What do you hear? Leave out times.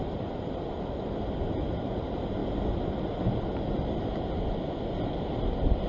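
Surf washing and breaking against a rock ledge: a steady rushing noise.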